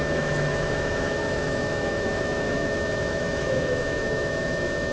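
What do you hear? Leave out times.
Inside an HTM GTL8 articulated tram: a steady electrical hum and whine from its equipment.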